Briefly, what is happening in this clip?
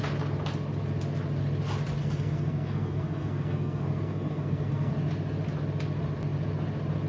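Indesit IDC8T3 condenser tumble dryer running: a steady hum from the motor and turning drum.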